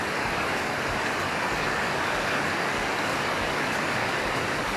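Kakabeka Falls, a waterfall, giving a steady, even rush of falling water.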